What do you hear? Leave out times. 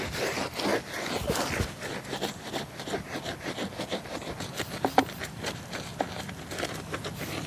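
Truck tire and wheel being scrubbed by hand with soapy water: quick, irregular rubbing strokes.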